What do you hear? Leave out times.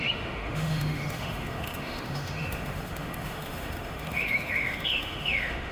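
Small birds chirping in short, quick bursts of rising and falling notes, repeated several times over a steady background.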